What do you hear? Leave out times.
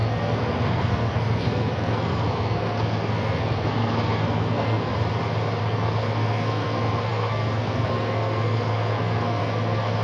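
Electric guitar played through an amplifier as a loud, steady noise drone.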